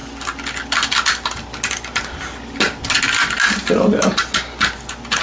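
Stampin' Up! SNAIL adhesive tape runner being worked against cardstock, giving quick runs of sharp plastic clicks and rattles, thickest about half a second in and again around two and a half to three and a half seconds in. The tape is not advancing out of the runner.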